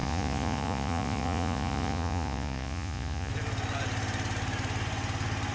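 Small wooden boat's engine running steadily under way: a loud, even low drone with a fast regular pulse, with a hiss of water and wind over it.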